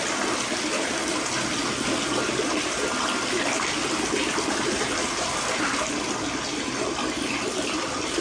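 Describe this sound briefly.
A raptor calling overhead.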